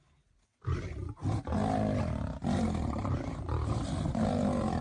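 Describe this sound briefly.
Big cats roaring and growling in a fight, one loud call after another.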